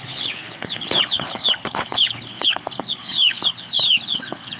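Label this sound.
chicks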